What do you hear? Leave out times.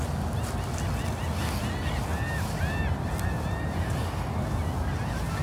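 Birds calling.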